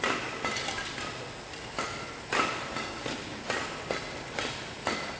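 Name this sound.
knocks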